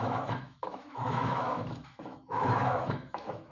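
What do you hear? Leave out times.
Metal spokeshave shaving an English willow cricket bat blade.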